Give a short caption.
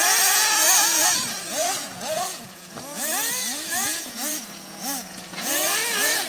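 Two 1:8-scale RC buggies, a Thunder Tiger EB4 and a Carson Specter, racing around, their motors' whine rising and falling over and over as they accelerate and slow down, with a steady hiss underneath.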